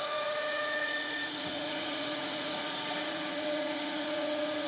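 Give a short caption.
CNC router spindle whining steadily as its cutting bit carves a wooden door panel, with the hiss of the wood being cut.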